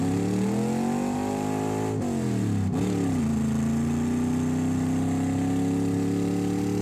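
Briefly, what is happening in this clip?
Car engine revving hard during a burnout with the rear tyres spinning on the pavement.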